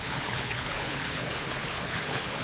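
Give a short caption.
Model train running on its track, heard from a wagon riding in the train: a steady rolling rumble of wheels on rails with a low hum and scattered small clicks over the rail joints.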